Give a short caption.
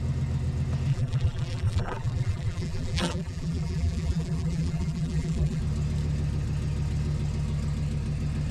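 Chevy Silverado pickup engine idling steadily just after being started.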